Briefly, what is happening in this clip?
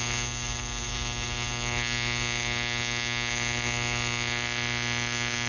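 Electrical arc at the tip of a nail electrode in water.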